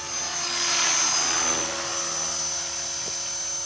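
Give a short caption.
Electric RC helicopter (HK450, a T-REX 450 clone, with a Turnigy 2836-3700 brushless motor) hovering.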